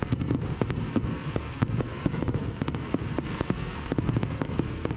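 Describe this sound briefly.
Fireworks display: a dense, unbroken barrage of shell bursts and crackling with no pause between them.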